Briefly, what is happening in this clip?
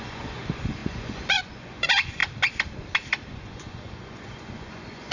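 A dog's rubber squeaky ball being bitten, squeaking in short sharp squeaks.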